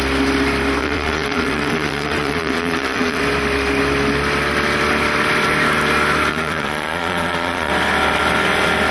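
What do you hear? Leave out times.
Motorboat engine running steadily underway, with water and wind noise.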